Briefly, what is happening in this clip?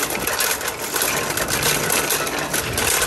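Metal shopping cart pushed across rough, cracked asphalt, its wire basket and caster wheels rattling in a fast, steady clatter.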